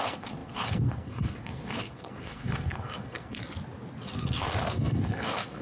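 Crunching bites and chewing of a crisp deep-fried pork loin cutlet (tonkatsu), with loud crunches at the first bite, about half a second in, and again near the end, and softer chewing clicks between.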